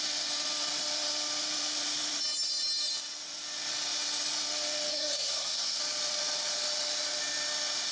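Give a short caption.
CNC router spindle running with a steady high whine while its bit carves a relief pattern into a wood panel, over the hiss of the cut.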